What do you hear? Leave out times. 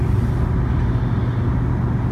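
Steady rumble of a CN freight train of autorack cars rolling past, with a constant low hum.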